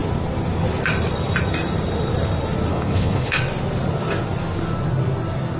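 Wooden rolling pin rolling out a stuffed paneer paratha on a stone counter: quiet rolling with a few light clicks and knocks, the sharpest about three seconds in.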